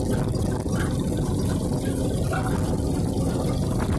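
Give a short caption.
An old diesel tractor's engine running steadily while it pulls a tine cultivator through the soil.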